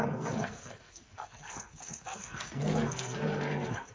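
Dog growling in two long, low spells, one at the start and another about three seconds in.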